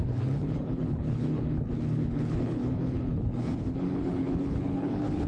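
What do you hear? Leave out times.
Outboard motor boat engines running at speed, their steady drone mixed with wind buffeting the microphone and rushing water.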